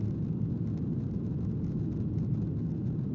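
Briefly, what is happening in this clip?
Steady low rumble inside a Boeing 737 cabin as the jet rolls along the ground, engine and rolling noise blended into an even drone with no rise or change.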